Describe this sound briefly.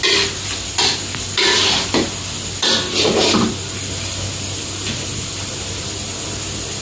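Kuih siput dough pieces deep-frying in a wok of hot oil with a steady sizzle, and a stirring utensil scraping and knocking against the wok.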